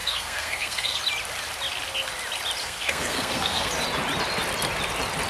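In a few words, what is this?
river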